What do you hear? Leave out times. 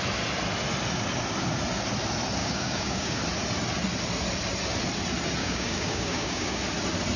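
Small waterfall pouring over a rock ledge into a pool: a steady rush of falling water.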